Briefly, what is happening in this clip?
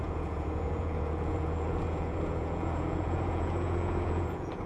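Engine and road noise heard inside a moving vehicle's cab.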